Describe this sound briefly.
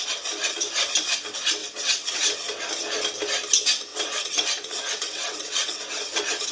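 Spatula scraping and stirring thick, cooked-down milk solids around a non-stick kadhai in quick, continuous rasping strokes. The milk has reduced so far that its fat is separating out as ghee.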